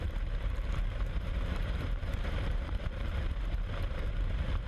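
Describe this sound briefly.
Motorcycle cruising on a wet highway in the rain: a steady heavy rumble of wind on the microphone over engine and tyre noise, with a constant hiss of wet road and spray.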